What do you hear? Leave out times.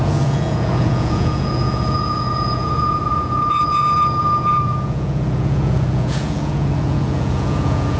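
Norfolk Southern coal train's diesel locomotives passing close by with a steady, throbbing engine rumble.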